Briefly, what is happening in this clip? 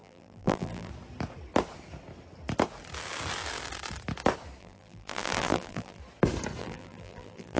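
Fireworks going off.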